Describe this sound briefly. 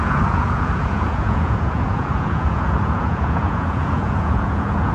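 A 2018 Subaru Outback driving slowly down a gravel track: a steady low rumble of its boxer engine and tyres.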